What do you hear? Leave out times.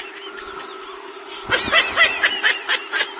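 High-pitched snickering laughter in three bursts of quick pulses, over a faint steady hum.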